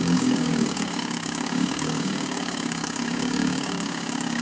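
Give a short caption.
Small boat's outboard motor running steadily.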